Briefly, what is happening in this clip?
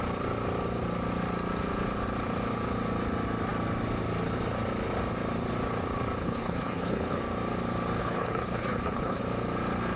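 ATV engine running at a steady cruise, its level and pitch holding even throughout.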